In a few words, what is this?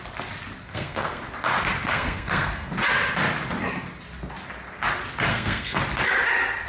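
puppy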